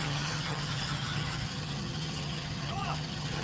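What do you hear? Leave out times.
A vehicle engine running steadily.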